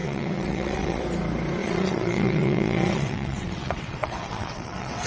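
A motor vehicle passing in street traffic, its steady engine hum swelling and then fading, with a few sharp knocks near the end.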